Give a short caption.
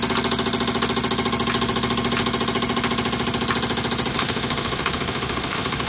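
Retrol SE-02 model horizontal steam engine running steadily under load, driving an OKMO P71 mini water pump: a rapid, even chuffing beat.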